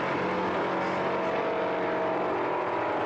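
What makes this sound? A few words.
drag car engine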